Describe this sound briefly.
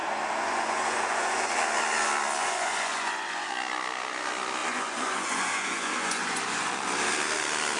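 Engines of several autocross sprint buggies racing on a dirt track at high revs, the pitch repeatedly rising and falling as they accelerate and lift off.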